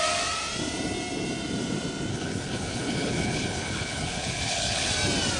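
Eachine Wizard X220S racing quadcopter's brushless motors and propellers whining in flight. The sound fades over the first second, then holds steady, and dips in pitch near the end.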